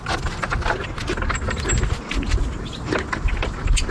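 Small metal hardware clicking and tapping as bolts, washers and nuts are fitted through a plywood deck by hand, with a few sharper clicks late on.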